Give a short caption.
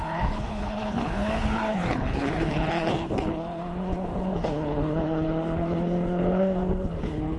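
Subaru Impreza WRX STI rally car's turbocharged flat-four engine at full throttle as the car accelerates away on a gravel stage. The engine pitch drops and climbs again several times as it shifts up through the gears.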